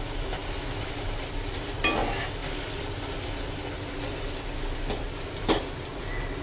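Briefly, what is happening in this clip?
Spinach pakoras deep-frying in hot oil in a metal kadhai, a steady sizzle, while a wire-mesh frying strainer clinks and scrapes against the pan a few times.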